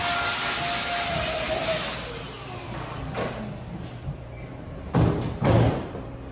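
An electric blower motor runs with a steady hiss and whine, then switches off about one and a half seconds in and winds down in falling pitch. Two short, loud knocks follow near the end.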